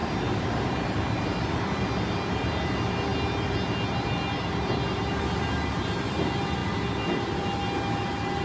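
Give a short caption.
EF210 electric freight locomotive's cooling blowers running loudly as it pulls away from a standstill.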